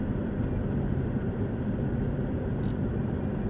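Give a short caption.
Car cabin noise, a steady rumble from the moving car.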